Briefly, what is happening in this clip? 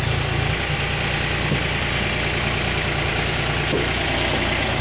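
An engine idling steadily, with occasional short metallic clicks and knocks.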